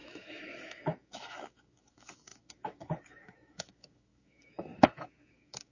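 Trading cards being handled: soft rustling and sliding, with several sharp clicks and taps.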